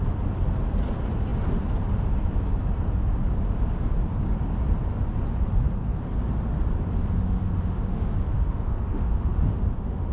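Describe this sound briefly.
Steady road traffic noise with a deep low rumble.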